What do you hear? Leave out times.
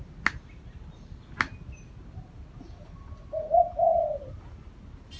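Caged decoy dove cooing.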